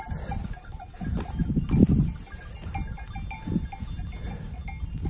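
Small bells on grazing sheep clinking now and then over a low rumbling noise that swells about one and a half seconds in.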